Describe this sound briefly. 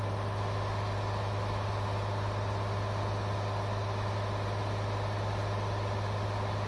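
Diesel engine of a crawler-mounted railway track-laying machine running steadily, a constant low hum with no change in speed.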